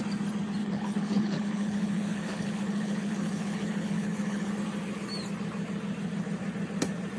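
Van engine running, heard from inside the cab: a steady low hum, with a sharp click just after the start and another near the end.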